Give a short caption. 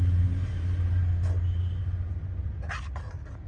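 Wooden pestle pounding wet gongura chutney in a stone mortar: a run of dull, low thuds, heaviest in two long stretches, with occasional sharper knocks of wood on stone.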